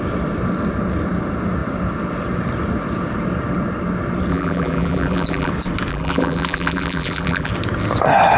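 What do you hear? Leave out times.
Barbie kid's plastic spincast reel and rod being handled.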